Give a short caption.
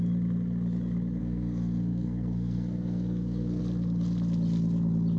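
Toyota Supra's 2JZ-GTE twin-turbo straight-six running just after a start.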